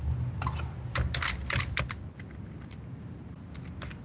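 Computer keyboard typing: a quick run of keystrokes in the first half, then a couple of faint clicks near the end.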